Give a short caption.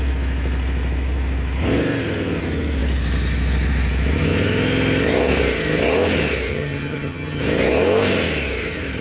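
Harley-Davidson Street 500's V-twin with an aftermarket Vance & Hines exhaust being started.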